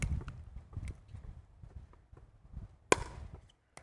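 One sharp, loud pop of a pickleball paddle striking the plastic ball about three seconds in, after a few faint taps over a low rumble.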